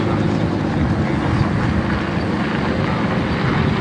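A vehicle engine running steadily, with wind noise on the camcorder microphone.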